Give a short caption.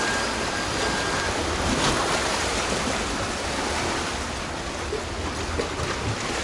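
Black Sea surf washing steadily on the shore, with wind rumbling on the microphone.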